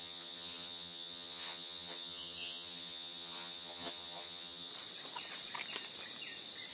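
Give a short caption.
Steady high-pitched drone of forest insects in chorus, with a few faint crackles of footsteps and brushing through undergrowth and leaf litter.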